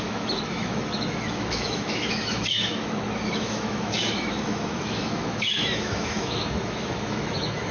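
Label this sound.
budgerigar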